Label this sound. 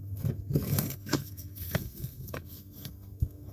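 handling noise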